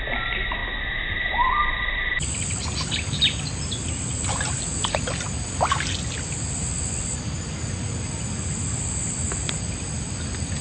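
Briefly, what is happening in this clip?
Outdoor ambience beside a small stream: a steady high-pitched buzz that breaks off and resumes, over a low noise bed.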